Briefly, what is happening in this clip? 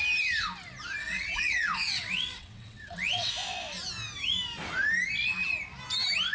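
Young macaques calling.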